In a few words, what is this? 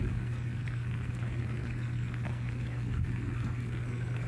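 pipe discharge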